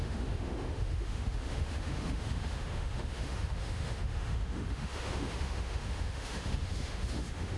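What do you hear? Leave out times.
Wind buffeting the microphone in a steady low rumble, over choppy lake water washing in the shallows.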